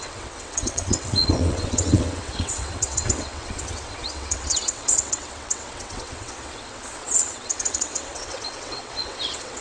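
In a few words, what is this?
birds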